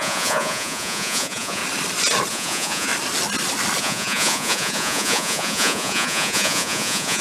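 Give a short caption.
Garden hose spray hissing steadily, with a constant crackle of water spattering as a dog bites into the jet.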